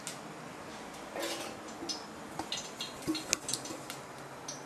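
Light metallic clicks and taps of a small stainless-steel lidded container being handled and its lid worked, scattered irregularly and coming more often in the second half.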